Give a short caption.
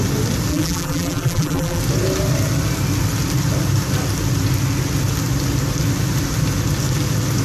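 Chicken strips frying in oil in a cast-iron grill pan: an even sizzle with a low hum underneath.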